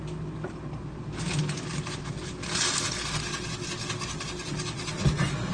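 Scratchy rustling and rubbing that starts about one and a half seconds in and grows louder, then a louder scrape of handling about five and a half seconds in as the phone is moved.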